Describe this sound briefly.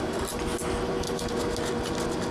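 Irregular small metallic clicks and clinks of an Allen key working the driver screws and of the screws and speaker drivers being handled as they are lifted out of the cabinet, over a faint steady hum.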